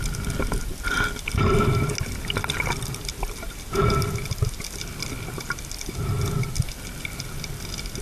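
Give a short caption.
Water sounds around an underwater camera.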